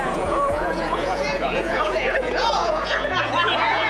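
Indistinct chatter of voices talking, with a low steady hum underneath that steps up in pitch about three seconds in.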